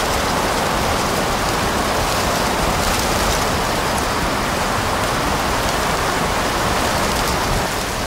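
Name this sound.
ambient noise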